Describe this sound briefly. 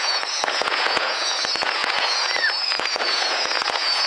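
Fireworks display: a dense, continuous crackle of bangs and pops.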